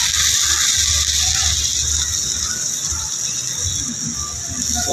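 Steady sizzling hiss from a small clay cooking pot over a fire, starting sharply as liquid is ladled into the hot pot and slowly easing off.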